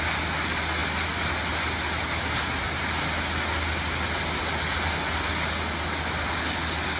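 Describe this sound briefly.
Steady, even rush of falling water from Kegon Falls, a tall waterfall, with a constant low rumble underneath.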